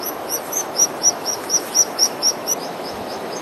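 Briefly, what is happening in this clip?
White-headed woodpecker chick begging from the nest cavity.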